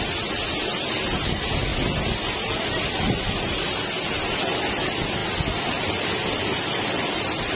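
Waterfall pouring down onto rock: a loud, steady rush of falling water and spray.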